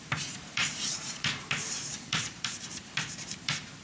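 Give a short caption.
Chalk writing on a blackboard.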